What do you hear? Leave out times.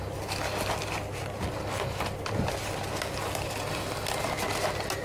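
Paper napkins rustling and crinkling as they are bunched and bound onto a wreath ring with elastic bands, with scattered sharp clicks.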